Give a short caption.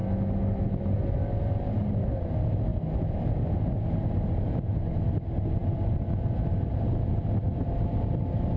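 1997 Mazda Miata's four-cylinder engine running hard on a race track, its pitch repeatedly rising and falling as the car accelerates and slows through the lap.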